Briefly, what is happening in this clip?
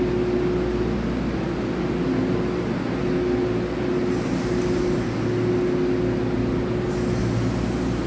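EMU3000 electric multiple unit pulling out of the station.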